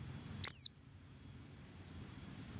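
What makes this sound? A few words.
white-eye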